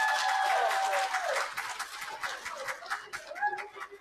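Congregation applauding, with one voice holding a long high cheer over the first second and a half; the clapping then thins out to scattered claps.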